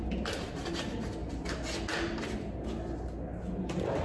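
Kitchen handling sounds while seasoning raw steak: a few light clicks and rustles of hands and seasoning containers, with one louder thump near the end.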